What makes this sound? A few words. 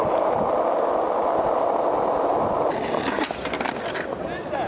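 skateboard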